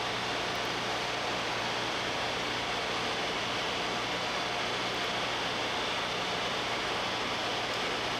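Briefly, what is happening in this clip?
Steady mechanical hum with a fan-like whir and a low drone.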